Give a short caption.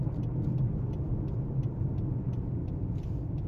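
Steady low rumble of road and tyre noise inside a Lexus UX cabin while cruising on studded winter tyres, with a few faint clicks over it.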